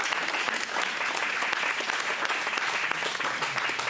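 Audience applauding: dense, steady clapping from a room full of people.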